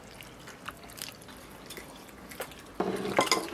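Chopsticks picking at a braised fish in a metal tray: a few faint, light clicks and wet sounds. About three seconds in, a louder sound starts.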